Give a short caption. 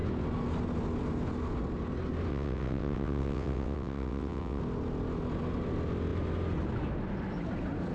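Birel rental kart's engine recorded onboard at racing speed. Its pitch repeatedly rises under throttle and drops as the driver lifts for the corners.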